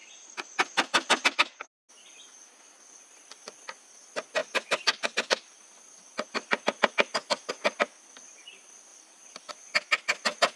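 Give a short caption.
Insects calling: a steady high-pitched drone throughout.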